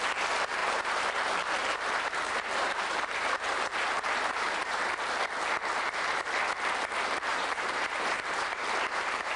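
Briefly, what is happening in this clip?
Sustained, steady applause from a theatre audience and from the costumed performers on stage, many hands clapping at once.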